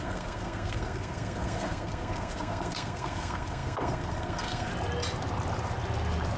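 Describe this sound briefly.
Thick tomato-based sauce of minced meat, peppers and zucchini simmering in a frying pan, a steady soft bubbling. A few light knocks and clicks come through it.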